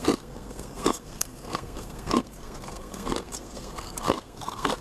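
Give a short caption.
Powdery freezer frost being bitten and chewed close to a clip-on microphone.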